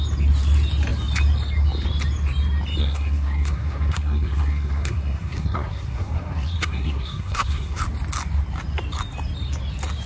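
Close-up chewing of crunchy raw vegetables dipped in sauce, heard as irregular crisp crunches, over a steady low rumble.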